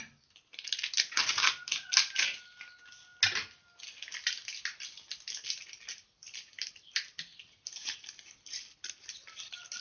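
Packaging of a packet of military ration biscuit bread being crinkled and torn open by hand, a dense run of short, irregular rustles and crackles.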